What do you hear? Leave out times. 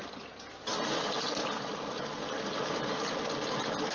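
Thick red curry gravy with salmon pieces boiling hard in a stainless steel pot: dense bubbling with small spitting crackles.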